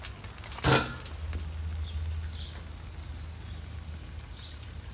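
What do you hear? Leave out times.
A knife cutting into a spit-roasted fish beside glowing charcoal, with light crackling from the embers and a couple of sharp knocks.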